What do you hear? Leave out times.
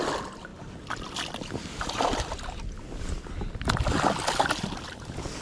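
Water splashing and sloshing against a jet ski, broken by irregular knocks and clatters, with wind on the microphone.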